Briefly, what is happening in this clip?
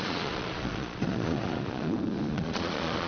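Aggressive inline skate wheels rolling on a wooden halfpipe ramp.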